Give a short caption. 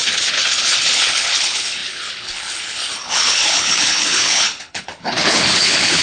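Plastic toy dominoes toppling in a long chain run, a dense continuous clatter of small tiles knocking into one another.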